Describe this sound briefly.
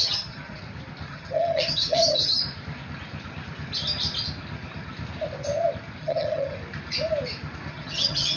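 Kelantan-type spotted dove (tekukur) cooing in repeated phrases of three to five short, falling coo notes, with short pauses between phrases. Brief high chirps come in between the phrases.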